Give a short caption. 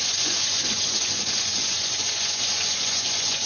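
Beef burger patties sizzling steadily in hot oil in a frying pan, with an occasional tap of the spatula.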